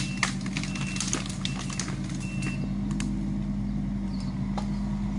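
A mini excavator's engine running steadily, with scattered sharp clicks and knocks on top of it.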